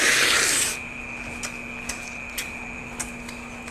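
A juicy bite into yellow watermelon with a short wet slurp in the first second. It is followed by faint scattered clicks of chewing and lip smacks over a steady low hum.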